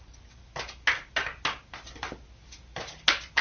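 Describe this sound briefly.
A deck of tarot cards being shuffled by hand, overhand.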